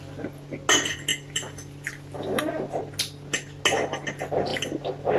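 Metal forks clinking and scraping against ceramic plates and bowls while noodles are twirled and eaten, a scatter of short clinks with a sharp one about a second in.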